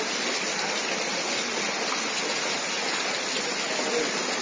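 Heavy rain falling steadily on a waterlogged street, a dense, even hiss.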